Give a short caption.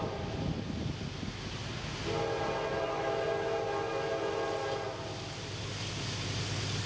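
CSX GE C40-8W diesel locomotive sounding its air horn in long blasts.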